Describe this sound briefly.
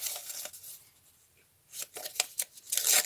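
Paper rustling and tearing as a small handmade paper packet is unfolded and torn open by hand.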